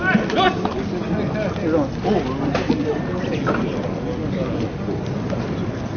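People's voices talking in the background, no single speaker standing out, over outdoor background noise.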